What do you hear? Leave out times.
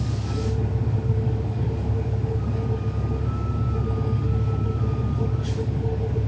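Cabin sound of a 2011 NABI transit bus, its Cummins ISL9 diesel running with a steady low drone.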